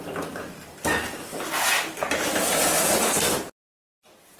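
Mountfield M64PD rotary lawnmower being turned around on a metal workbench, its wheels and deck scraping and rumbling across the metal top in a few bouts. The sound cuts off suddenly about three-quarters of the way through.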